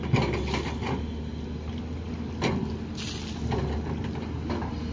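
SANY tracked excavator's diesel engine running steadily, with several sharp knocks and scrapes from the machine working the sand bank.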